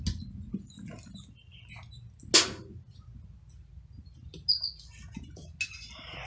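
Iron tongs clinking and scraping among forge charcoal as a hot axe head is lifted out and set down on a brick, with one sharp clank about two seconds in and a short scrape near the end. A bird chirps briefly about four and a half seconds in, over a low rumble.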